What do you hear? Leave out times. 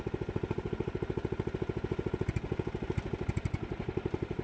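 Briggs & Stratton Intek 22 OHV V-twin lawn tractor engine running steadily.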